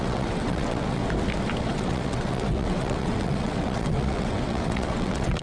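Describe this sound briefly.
Heavy rain pouring down on a car and the flooded tarmac around it, heard from inside the car: a steady, dense hiss with scattered sharp drop ticks.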